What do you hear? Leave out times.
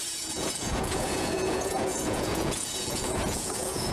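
Class 37 diesel-electric locomotive running with its train, heard from an open coach window close behind it: a dense, steady mix of engine and wheel-on-rail noise, with a thin high squeal from the wheels on the curve.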